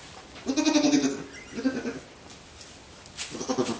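Goat bleating three times, a wavering call about half a second in that is the longest and loudest, a shorter one about one and a half seconds in, and another near the end.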